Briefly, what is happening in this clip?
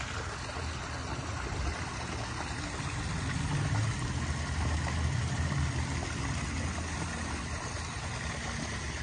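Water running steadily into a garden koi pond from a hose-fed outlet, splashing at the surface.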